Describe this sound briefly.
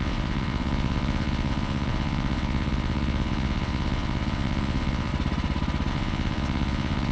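Wood-Mizer LT15 portable sawmill's gas engine running steadily at an even speed, the saw head parked and not cutting.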